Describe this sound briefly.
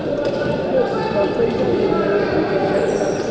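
Echoing sports-hall sound of a wheelchair basketball game.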